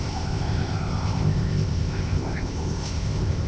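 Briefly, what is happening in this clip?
Busy street-market ambience: many people talking at once, with motorcycle engines running and passing close by.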